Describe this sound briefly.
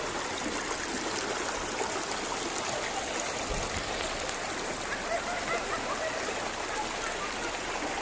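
Shallow rocky stream rushing and gurgling steadily over stones.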